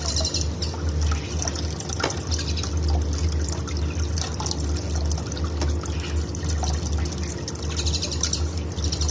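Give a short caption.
Tame starlings (Asian pied starling and black-winged starling) calling in repeated short bursts, over a steady low hum.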